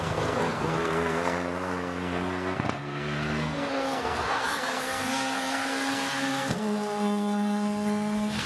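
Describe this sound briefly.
Rally cars at full race pace on tarmac stages, engines revving hard.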